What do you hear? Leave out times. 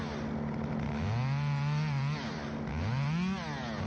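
Top-handle chainsaw revved up to full speed in about six bursts.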